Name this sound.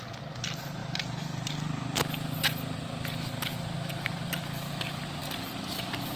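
footsteps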